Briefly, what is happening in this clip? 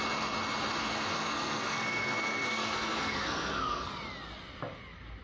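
Handheld electric air blower running at full speed, a steady high whine over rushing air, blowing carbon dust off a computer power supply's circuit board.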